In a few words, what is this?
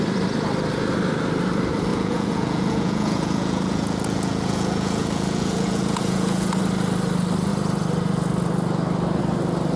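truck engine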